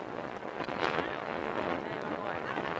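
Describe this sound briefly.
Wind rushing over the microphone of a camera carried on a moving road bicycle, a steady loud roar, with faint speech beneath it.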